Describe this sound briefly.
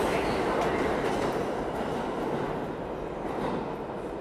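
A New York City Subway train running out along the far track.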